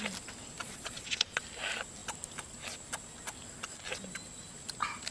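Cooked crab being eaten by hand: a run of sharp wet clicks and cracks as the shell is pulled apart and chewed, with a short slurp about one and a half seconds in and another near the end.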